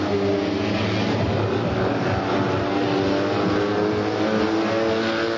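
Several Fiat 126p racing cars with air-cooled two-cylinder engines running hard at once, their overlapping engine notes drifting up and down in pitch as they lap the track.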